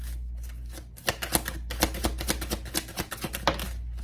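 Tarot cards being shuffled by hand: quick runs of crisp card flicks and clicks, with a short lull about a second in.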